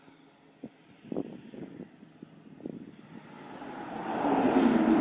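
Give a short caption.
Aircraft sounds in three cuts. First comes a loud, deep rumble that stops abruptly. After a quiet stretch with a few knocks, an aircraft's engines swell to a loud, wavering run and cut off suddenly.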